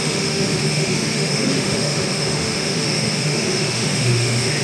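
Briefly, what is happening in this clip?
Portable gas burner screwed onto a gas canister, its flame burning with a steady hiss.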